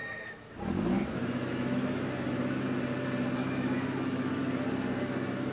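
A motor picks up about a second in, its pitch rising briefly, then runs with a loud steady drone.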